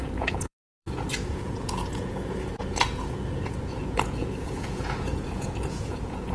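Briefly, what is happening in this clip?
Close-miked chewing and biting of a folded slice of stuffed-crust beef pepperoni pizza: irregular wet mouth clicks and smacks over a steady low background.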